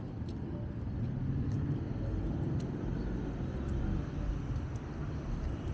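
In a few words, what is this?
traffic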